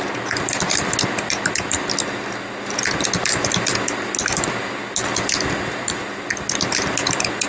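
Keys typed on a computer keyboard in quick runs of sharp clicks, with short pauses about two and a half and four and a half seconds in.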